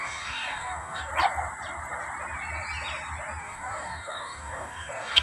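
Meerkats calling: a steady chatter of short chirps and yelps that come thicker toward the end, with a sharp click about one and a half seconds in and a louder one near the end.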